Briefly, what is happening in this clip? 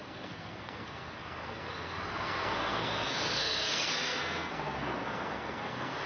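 Road traffic.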